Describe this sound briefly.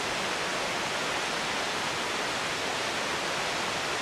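Dolgoch Falls waterfall and the rocky stream below it rushing steadily: a dense, even hiss of falling water.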